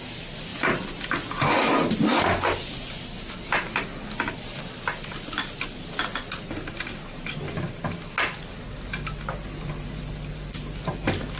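Plastic fibre-optic splitter tray handled on a wooden desk: a click, then a scraping rub about one and a half to two and a half seconds in as the tray is turned over, followed by scattered light plastic clicks and ticks as the fibres are worked into place. A low steady hum comes in a little past halfway.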